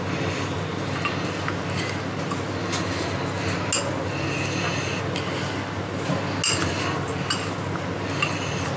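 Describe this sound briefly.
A metal spoon clinks against a glass bowl now and then while stirring soaked peanuts in a wet besan and spice coating, with a faint steady hum underneath.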